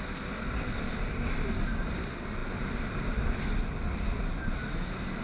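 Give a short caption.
Jet ski running at speed, its engine a steady hum under wind buffeting the microphone and the rush of spray off the hull.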